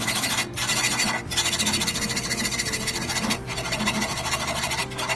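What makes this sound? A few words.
knife grinding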